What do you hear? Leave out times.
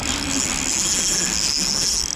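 Spinning reel being cranked to retrieve a hooked trout, a steady high whir from the reel's gearing that pauses briefly a few times.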